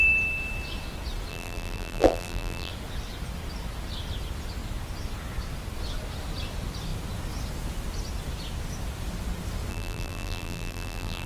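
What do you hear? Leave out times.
Outdoor ambience of faint, scattered bird chirps over a steady low rumble.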